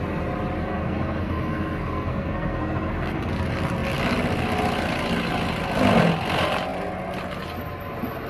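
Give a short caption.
Excavator-mounted Seppi MIDI-KASTOR hyd hydraulic stump grinder cutting into a tree stump, over the steady running of the excavator's diesel engine.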